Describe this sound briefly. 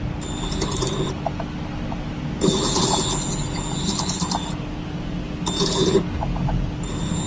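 LEGO Powered Up train motors and wheels running on plastic track.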